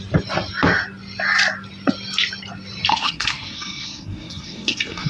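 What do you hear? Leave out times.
Hands stirring and lifting shredded raw potato strips in a plastic tub of water: irregular small splashes and drips, a dozen or so scattered sharp sounds.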